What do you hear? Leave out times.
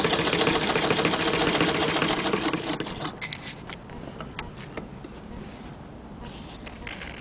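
Frister & Rossmann hand-crank sewing machine stitching.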